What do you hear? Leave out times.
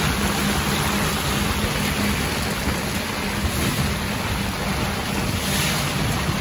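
Pick-up truck driving in heavy rain, heard from its tarp-covered back: a steady engine hum under a loud, even rush of wind and rain.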